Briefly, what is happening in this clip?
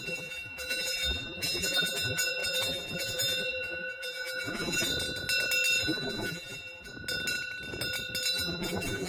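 Korean wind bell (pungyeong) struck over and over by its wind-swung clapper, each strike leaving a long, bright ring.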